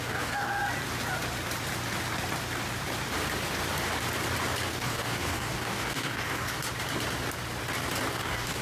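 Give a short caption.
Steady rain falling on running water and leaves.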